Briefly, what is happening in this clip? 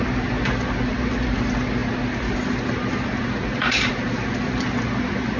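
Chicken simmering in a pan of liquid over a steady low hum.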